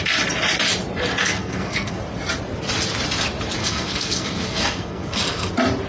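Irregular handling noises from handbags being moved about inside a glass display cabinet: scattered clicks, knocks and rustles, a cluster about half a second in and another near the end, over a steady low room hum.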